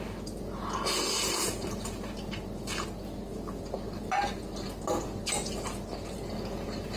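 Close-up mukbang eating sounds: a short breathy rush of air about a second in, then a few scattered soft clicks and wet smacks from a spoon and fork in a ceramic bowl and from chewing noodles and fish dumplings.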